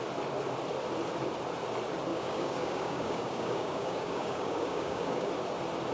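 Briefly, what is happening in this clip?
Steady rush of running water, a stream flowing through a marble cave, at an even level throughout.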